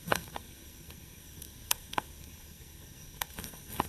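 Wooden chess pawns set down one at a time on a roll-up vinyl chess board and picked from a pile of pieces: a series of light, sharp clicks at uneven intervals.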